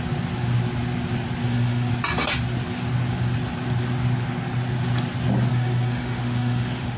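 Metal spatula stirring vegetables in a stainless steel wok, clinking and scraping against the pan briefly about two seconds in and lightly again later, over a steady low frying sizzle and a faint hum.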